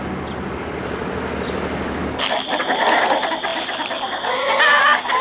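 A low steady hum, then from about two and a half seconds in, chickens clucking with short repeated calls.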